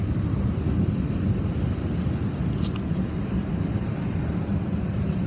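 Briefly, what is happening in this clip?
Automatic car wash heard from inside the car: a loud, steady low rush of water jets and wash equipment on the car body.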